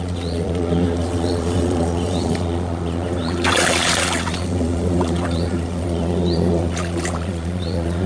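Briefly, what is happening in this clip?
A hooked fish splashing at the surface as it is played on a rod.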